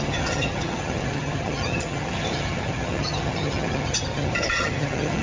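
Steady background din of a busy restaurant with faint voices, and a few sharp clinks of metal and tableware, the loudest a little after the middle.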